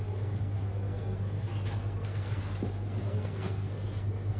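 Steady low hum of kitchen machinery, with faint background voices and a few light clicks of utensils.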